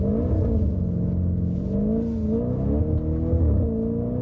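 Audi RS5's 450-horsepower V8 pulling the car along a snowy road, its engine note climbing and dropping several times as it accelerates and eases off, heard from inside the cabin.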